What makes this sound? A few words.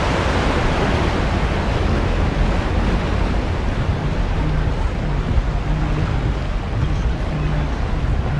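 ocean waves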